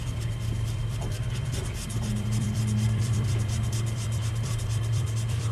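Pen scratching on a sketchbook page in quick, repeated shading strokes, over the steady low hum of a moving train carriage.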